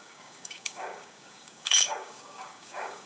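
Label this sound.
animal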